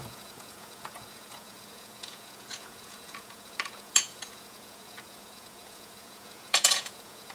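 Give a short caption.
Plastic LEGO pieces clicking and tapping as they are handled and pressed onto a model.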